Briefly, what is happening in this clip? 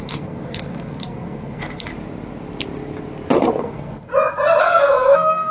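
Water pouring steadily into a basin, with hands splashing as bunches of turkey berries are rinsed under it.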